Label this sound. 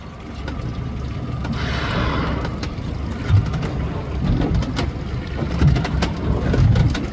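boat engine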